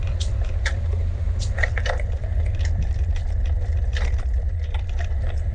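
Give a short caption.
Steady low wind rumble on the microphone of a camera riding on a moving bicycle, with scattered clicks and rattles from the bike over the road surface.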